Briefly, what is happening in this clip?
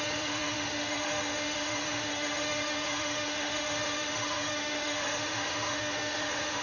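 CNC wood lathe's router spindle running steadily as it mills a wooden billiard cue blank.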